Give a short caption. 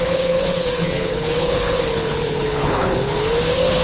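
Whine of a mini H quadcopter's four RTFQ 2208 2300 kV brushless motors spinning 6-inch three-blade props, its pitch wavering up and down with the throttle.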